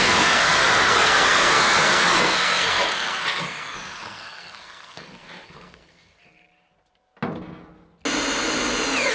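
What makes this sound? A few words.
power tool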